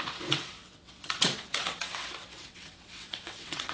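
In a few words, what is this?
paper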